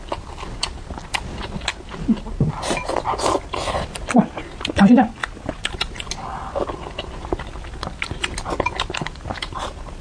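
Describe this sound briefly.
Close-up chewing of meat-stuffed green peppers and rice, with a steady run of small wet clicks and crunches from the mouth and a few brief slurps.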